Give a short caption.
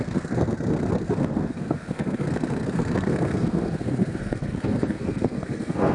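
A mini bike's small engine running while it is ridden, mixed with heavy wind buffeting on the microphone: a loud, steady, rough rumble.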